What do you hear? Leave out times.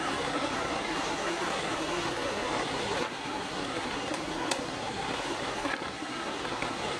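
Fire engine's diesel engine idling steadily.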